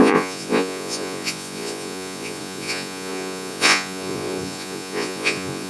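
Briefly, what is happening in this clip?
Small plastic glitter jars being handled and set down on a table.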